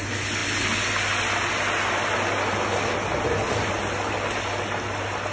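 Loud sizzling of very hot oil in a wok as a shredded salmon and breadcrumb mixture hits it and deep-fries into a fluffy mat. A steady, dense hiss that swells over the first second.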